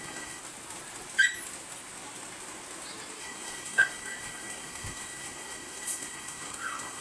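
Steady hiss of rain, with a few short high calls over it; the loudest is sharp and comes about one and a half seconds in.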